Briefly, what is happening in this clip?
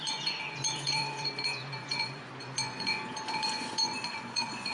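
A cattle bell on grazing Highland cattle clanking and ringing irregularly as the animal moves its head to crop the grass.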